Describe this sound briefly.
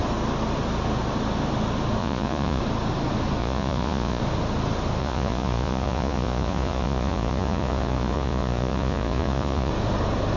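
Wind blowing over the microphone on an open beach with surf behind it: a steady noise with a strong low rumble.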